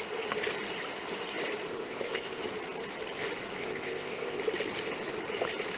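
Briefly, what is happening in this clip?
Steady, muffled rush of water and wind as a Hobie Cat 16 catamaran sails, heard through a camera's waterproof case.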